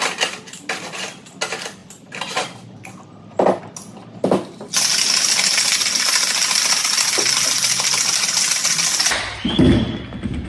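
Ice cubes clinking one at a time into a stainless steel cocktail shaker. About four and a half seconds in, a steady rattle of ice being shaken hard inside the shaker begins and lasts about four seconds. A single knock comes about nine and a half seconds in.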